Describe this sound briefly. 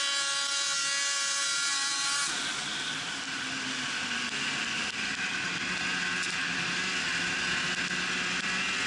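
Snowmobile engine heard from on board while riding.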